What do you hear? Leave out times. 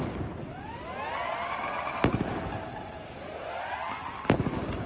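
Fireworks display.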